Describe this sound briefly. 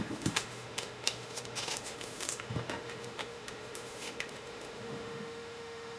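Scattered light clicks and taps of trading cards and hard plastic card holders being handled on a table, over a faint steady hum.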